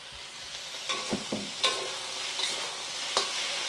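Green beans and ground pork sizzling in a steel wok while being stir-fried. A metal spatula clanks and scrapes against the wok three or four times.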